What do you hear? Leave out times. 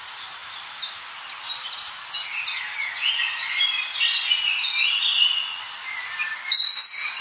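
Birds chirping and trilling in several louder bursts, with quieter chirping between.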